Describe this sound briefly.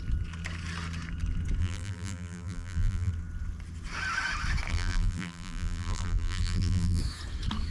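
Low steady engine hum, with a few sharp clicks and short bursts of rustling noise.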